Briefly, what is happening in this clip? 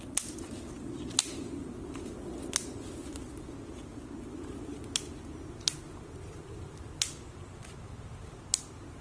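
Dry twigs snapping off a branch by hand: seven short sharp cracks at irregular intervals, over a steady low background rumble.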